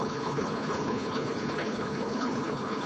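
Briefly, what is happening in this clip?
Vintage automatic washing machine running, a steady motor hum with several fixed tones.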